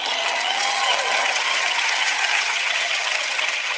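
Large audience applauding steadily, with a few voices calling out about a second in.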